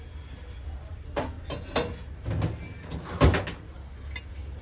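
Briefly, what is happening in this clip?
Objects being handled.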